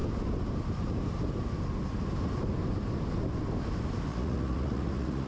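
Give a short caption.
Steady wind and road noise from a car driving at speed, with wind rumbling on the microphone.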